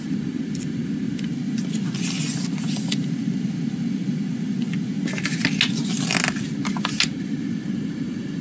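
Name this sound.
paper pages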